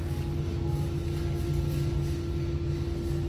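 Shopping cart wheels rolling over a concrete floor, a low steady rumble, with a constant hum underneath.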